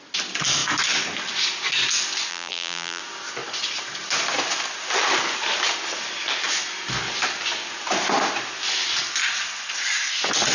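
Irregular knocks, clicks and rustling, the sound of things being handled in a small room. It starts under half a second in, and a louder, longer rustle or thud comes about ten and a half seconds in.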